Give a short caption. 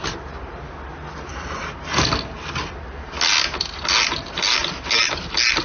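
Ratcheting wrench snugging up a bolt: scattered clicks and taps of the parts being handled.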